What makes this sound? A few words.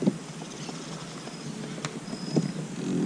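fishing gear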